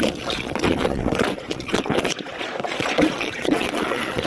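Water splashing and lapping around a paddleboard, broken by irregular knocks and rubbing.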